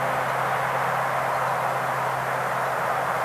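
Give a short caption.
Steady outdoor background noise, an even hiss with a low steady hum underneath; no sound from the foxes stands out.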